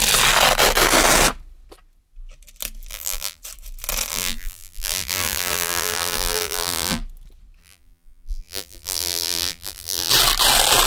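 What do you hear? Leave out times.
Round hook-and-loop (Velcro) patches slowly peeled off a Velcro-covered board: a crisp, crackly ripping.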